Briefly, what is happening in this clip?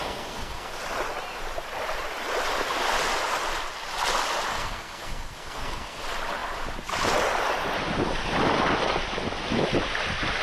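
Surf washing onto a sandy beach in slow swells, with wind on the microphone.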